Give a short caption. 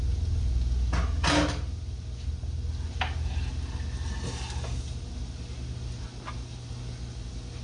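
Kitchen clatter: a few sharp knocks and clinks as a plate and a glass blender jar are handled and set down on the counter.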